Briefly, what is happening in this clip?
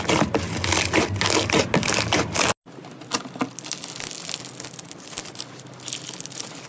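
Hands squishing, stretching and poking slime in a run of short clips: a dense wet crackle and popping from kneading fluffy slime.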